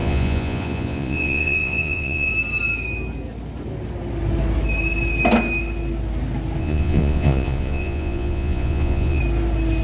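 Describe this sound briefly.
Dredging crane hoisting a clamshell grab bucket: the machinery runs steadily with a low hum.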